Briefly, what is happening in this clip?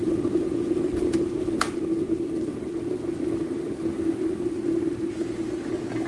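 Tough Mama NTMJK18-G 1.8 L glass electric kettle heating water to a boil: a steady, loud noise of churning, bubbling water.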